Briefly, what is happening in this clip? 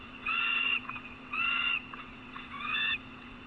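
Ospreys calling.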